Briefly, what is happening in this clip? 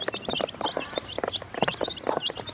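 A group of baby chicks peeping non-stop in many short, high-pitched chirps, over rapid, irregular tapping of their beaks pecking feed off a plastic basin.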